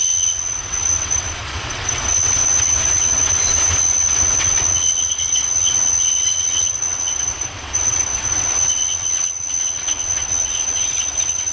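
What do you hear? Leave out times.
Steel wheels of a slow-moving heavy coal train squealing against the rails: a loud, high-pitched, sustained squeal that breaks off briefly a few times, over the train's low rumble.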